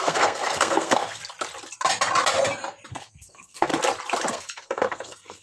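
Dishes being rinsed by hand in a basin of water, on the second rinse: water splashing and sloshing in several bursts, with plates and cutlery clinking against each other and the basin. A few sharp clinks near the end.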